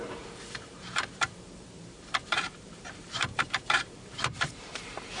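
Sharp plastic clicks and taps as the Audi A3's centre-console trim is pressed and the ashtray lid is closed over the spec.dock holder: a dozen or so short, irregular clicks, some in quick runs.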